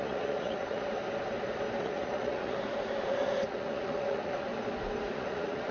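Bridgeport milling machine running with a steady whir and a constant hum-like tone while a centre drill spots hole positions in a cast cylinder cover.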